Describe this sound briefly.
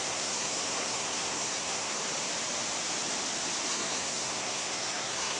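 Waterfall cascading over rock ledges: loud, steady rushing of white water.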